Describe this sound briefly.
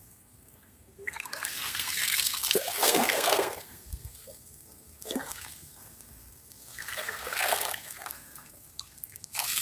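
Shallow water splashing and sloshing in a series of separate swishes as a long stick is pushed and dragged through it.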